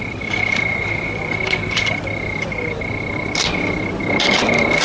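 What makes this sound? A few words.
crickets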